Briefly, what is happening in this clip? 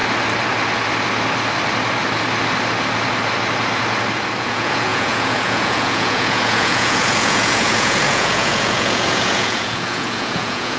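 Steady traffic and engine noise from vehicles idling and passing on a wet road, with a low steady engine hum underneath.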